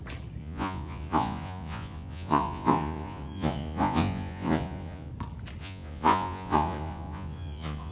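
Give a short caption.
A handball rally: a small rubber ball slapped by hand, smacking against a concrete wall and bouncing on the court, with about a dozen sharp, irregularly spaced hits.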